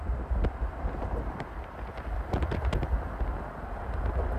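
Wind buffeting the microphone over a deep, steady rumble, with irregular sharp clicks and knocks, a few of them louder about two and a half to three seconds in.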